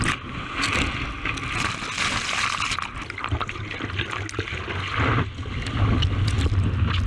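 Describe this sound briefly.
Surf water rushing and splashing over a surfboard as it rides a wave, with wind buffeting the board-mounted camera's microphone in a continuous rush.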